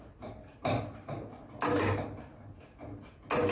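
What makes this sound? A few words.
limit adjuster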